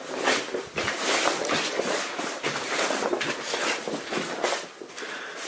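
Footsteps crunching and scuffing over a loose rock and gravel mine floor, a dense irregular run of steps that tails off near the end.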